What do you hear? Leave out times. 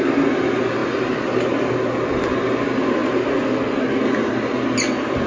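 Carpet-cleaning machine's motor running steadily.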